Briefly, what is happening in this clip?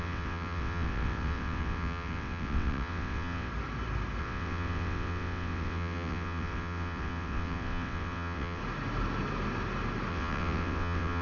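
Motorcycle ride noise in slow city traffic: the engine running steadily under a continuous low wind rumble on the microphone, with traffic around.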